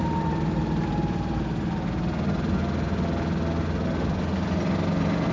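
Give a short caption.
Small 400cc Kubota diesel engine of an Aixam Mega Multitruck microcar van running steadily as the van drives slowly, heard from inside the cab close to the engine.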